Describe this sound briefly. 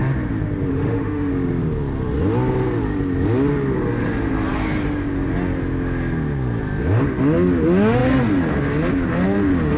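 Ski-Doo 850 two-stroke snowmobile engine revving up and down constantly as the sled is ridden through deep powder.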